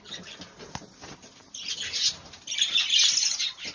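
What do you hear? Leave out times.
Several budgerigars chirping and chattering in irregular bursts of rapid high twitters.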